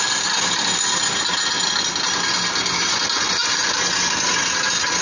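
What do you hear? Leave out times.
Tow-truck engines and recovery machinery running, a steady mechanical noise that holds level throughout.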